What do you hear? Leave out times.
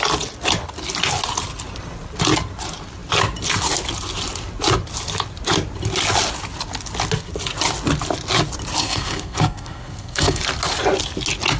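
Clear slime being kneaded and squeezed by hand with white granules worked into it.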